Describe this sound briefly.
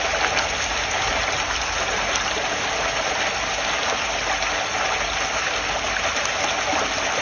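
Shallow stream water running in a sheet over a sloping rock face and splashing down a small rocky cascade: a steady, even rushing.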